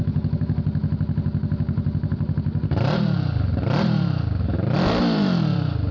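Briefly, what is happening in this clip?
Kawasaki Vulcan S 650 parallel-twin engine running through a Two Brothers Racing full-system exhaust.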